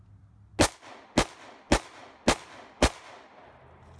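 Glock 19 Gen 4 9mm pistol fired five times in steady succession, about two shots a second.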